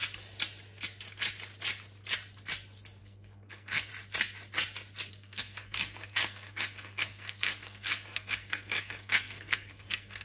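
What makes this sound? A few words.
spice grinder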